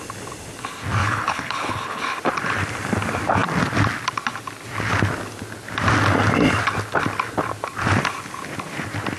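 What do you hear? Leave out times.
Footsteps crunching over frozen ground and patchy snow, in uneven bursts with sharp clicks.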